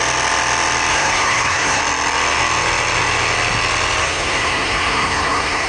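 Cordless jigsaw running steadily as its blade saws through a 3-inch PVC pipe.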